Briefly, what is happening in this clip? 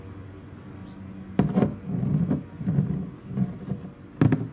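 Handling noises: a few sharp clicks and knocks with rubbing and rustling in between, over a faint steady high-pitched whine.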